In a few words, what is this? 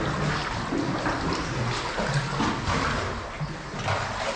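water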